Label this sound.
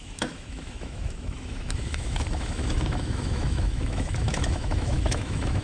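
mountain bike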